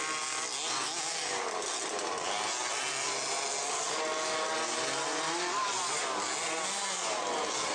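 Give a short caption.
Electric 2WD radio-controlled buggies racing, their motors whining high and gliding up and down in pitch again and again as they accelerate and back off around the track.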